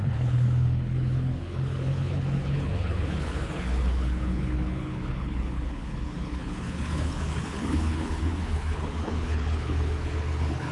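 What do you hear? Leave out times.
Street traffic, with cars driving past.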